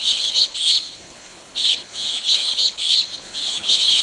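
High-pitched chirping calls of wild animals in short, quick bursts, with a pause of under a second about a second in.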